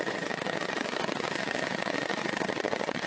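Helicopter in flight: steady engine and rotor noise with a constant high whine.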